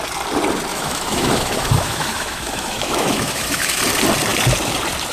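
Water slapping and lapping against the hull of a small drifting boat, with wind noise, in uneven swells and a couple of short low thumps about one and a half and four and a half seconds in.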